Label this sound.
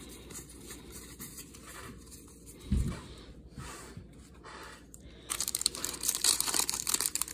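foil wrapper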